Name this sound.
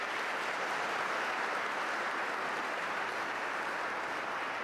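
audience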